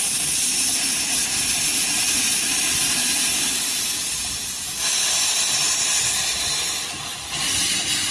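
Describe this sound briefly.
Narrow-gauge saddle-tank steam locomotive 'Sir Haydn' starting away, hissing loudly as steam blows from its open cylinder drain cocks, the hiss surging in pulses with the exhaust beats.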